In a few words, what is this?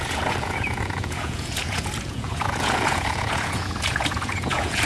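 cast net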